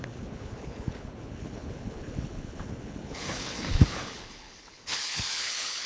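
Cooking sizzle from a pan of hot oil: a moderate hiss with small crackles and knocks, jumping suddenly to a loud, steady sizzle about four and a half seconds in.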